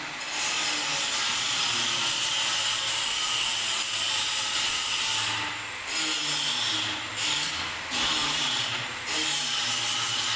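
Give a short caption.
Power tool working on material.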